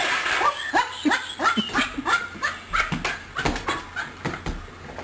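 A person laughing hard: a long run of short pitched 'ha' sounds, about three a second, growing fainter near the end.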